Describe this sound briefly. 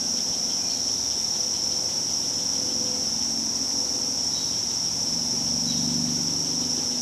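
Steady, high-pitched insect chorus.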